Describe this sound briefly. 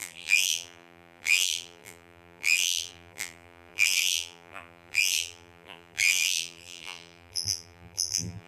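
Lovebird calling.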